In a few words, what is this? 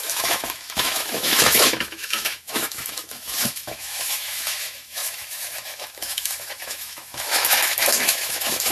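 canvas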